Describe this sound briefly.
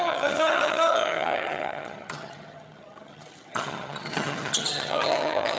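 Volleyball rally in a gymnasium: sharp ball contacts amid shouts and cheers that echo in the large hall.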